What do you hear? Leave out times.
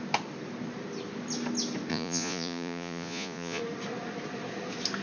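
Handling of a picture frame and its backing on a cutting mat.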